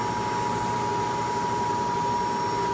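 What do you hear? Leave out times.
Steady machinery noise of a fish farm's recirculating water-treatment equipment running: an even rushing hiss with a constant whine and a lower hum.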